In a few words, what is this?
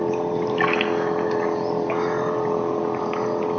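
drone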